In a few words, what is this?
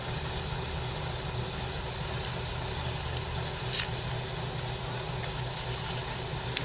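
knife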